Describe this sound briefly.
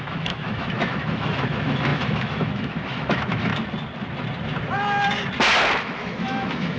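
Freight train cars rolling along the track, a steady rumble with the clatter of wheels on the rails.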